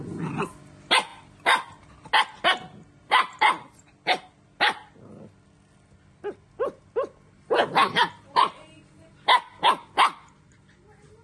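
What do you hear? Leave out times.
Puppy and young dog at play.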